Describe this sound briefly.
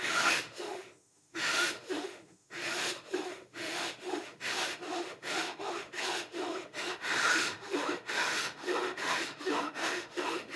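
Hand scraper, likely carbide, scraping old finish off mahogany wood in repeated pull strokes. A few slower strokes with short pauses come first.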